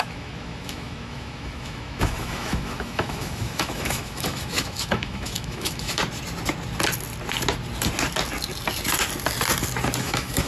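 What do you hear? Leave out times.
Kraft paper takeaway bag rustling and crinkling as hands open it and take out the paper coffee cups.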